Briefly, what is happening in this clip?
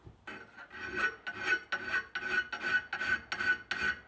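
Steel being struck with a hammer on an anvil.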